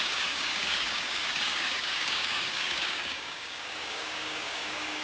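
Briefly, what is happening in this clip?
HO-scale model train, a KATO EF58 electric locomotive pulling 12-series passenger coaches, running on its track: a steady rolling hiss that grows louder as the coaches pass close by.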